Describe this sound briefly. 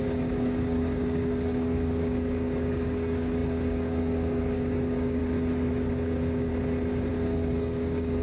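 Boeing 717-200's rear-mounted Rolls-Royce BR715 turbofan at climb power after takeoff, heard inside the cabin right beside the engine: a loud, steady jet roar with a constant droning hum.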